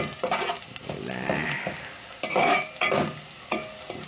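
Sliced onion and garlic sizzling in hot oil in a metal pot while a spoon stirs them, knocking and scraping against the pot several times: the sauté (gisa) stage.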